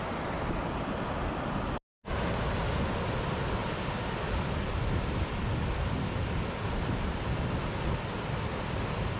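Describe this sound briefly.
Steady rushing noise of muddy flash-flood water flowing across a wash, with wind buffeting the microphone.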